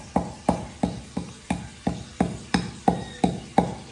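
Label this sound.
mortar and pestle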